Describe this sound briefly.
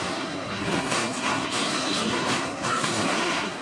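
Bumper cars with rubber bumper rings running and colliding: a steady rumbling clatter with irregular knocks and thuds, and a few brief high squeals.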